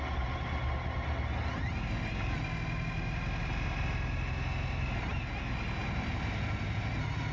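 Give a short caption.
Honda ST1300 motorcycle's V4 engine running in slow traffic, its pitch rising and falling as it accelerates and shifts gear, over steady wind and traffic noise.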